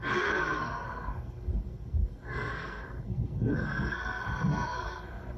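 A woman crying softly: three breaths, each heard as a sigh or sniff, the last about a second and a half long, the longest.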